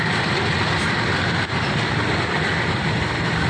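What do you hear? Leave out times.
WDG4G diesel locomotive's 16-cylinder two-stroke EMD engine running hard under full acceleration as it passes.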